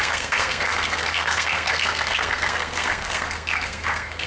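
Audience applauding, the clapping thinning and fading out near the end.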